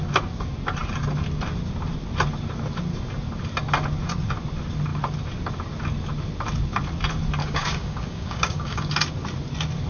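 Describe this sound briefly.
Hand ratchet clicking in irregular runs as the frame-support bolts are run in, with metallic clinks of the socket and bolt, over a steady low hum.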